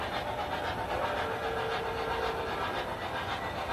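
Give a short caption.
MTH O-gauge model train cars rolling past on the track: a steady rumble and clatter of wheels.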